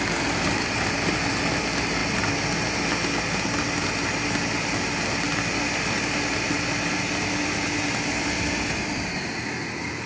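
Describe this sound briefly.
Ninja countertop blender running at full speed, churning a banana and almond-milk smoothie in its plastic pitcher: a loud, steady motor whir.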